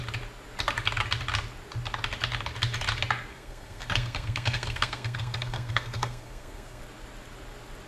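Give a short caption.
Computer keyboard typing in several quick runs of keystrokes with short pauses between them.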